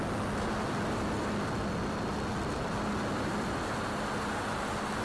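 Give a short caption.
The electric motor and propeller of a Multiplex FunCub RC plane, heard from its onboard camera in flight: a steady drone whose pitch shifts slightly now and then, under heavy wind rush on the microphone.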